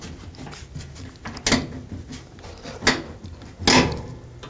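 A rubber drain hose is twisted and pulled off the plastic outlet of a washing machine drain pump by gloved hands, making several separate short scrapes and rubs. The loudest comes about four seconds in.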